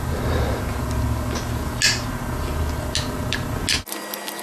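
A few light, sharp clicks of small metal parts being handled as a push-to-connect air fitting is threaded into an aluminium air cylinder. The loudest click comes about two seconds in, and three smaller ones follow near the end.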